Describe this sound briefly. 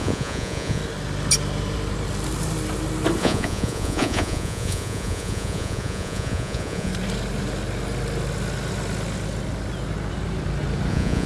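Caterpillar 320C hydraulic excavator's diesel engine running steadily as it digs and dumps earth.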